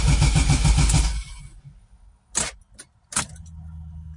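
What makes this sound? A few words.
car engine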